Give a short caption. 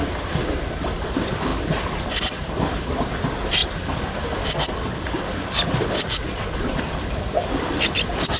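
Swallows chirping at the nest.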